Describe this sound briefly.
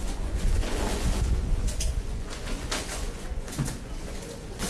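Plastic bubble wrap and packing film crinkling and rustling in irregular bursts as they are pulled off a keyboard and handled.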